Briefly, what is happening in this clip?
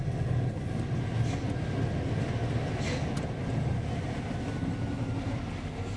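Truck engine running steadily under way, heard from the cab.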